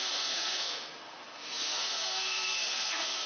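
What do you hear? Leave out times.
StormJet wide-format solvent inkjet printer running, its print-head carriage sweeping across the media.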